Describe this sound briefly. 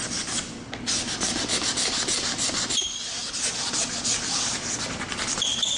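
Oak threshold being sanded by hand: sandpaper rubbed back and forth over the bare oak in long runs of quick strokes with brief pauses. A few knocks and dull thumps come first.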